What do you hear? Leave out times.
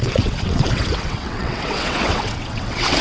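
Small waves washing over the sand at the water's edge, with wind buffeting the phone's microphone in low rumbling gusts.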